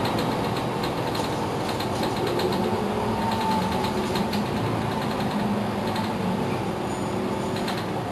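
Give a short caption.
Mercedes-Benz Citaro C2 city bus driving.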